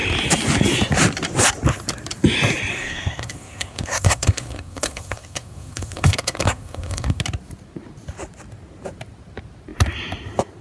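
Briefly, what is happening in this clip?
Handling noise: rustling, scrapes and scattered clicks and knocks as plush toys and a plastic toy gun are moved close to the microphone.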